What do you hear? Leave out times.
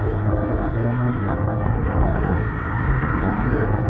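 KTM 890 Adventure R's parallel-twin engine running at a steady, even pitch.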